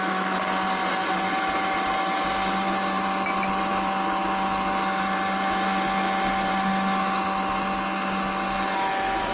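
Electric chopper (a hand-blender motor on a chopper bowl) running steadily, puréeing roasted red peppers for soup.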